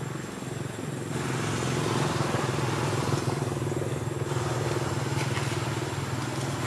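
An engine running steadily, its hum growing louder about a second in.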